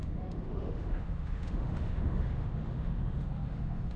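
Wind rumbling on the microphone of a camera riding on a moving bicycle, with rolling and rattling noise from the bike and a few sharp clicks. A faint voice is heard briefly about a second in.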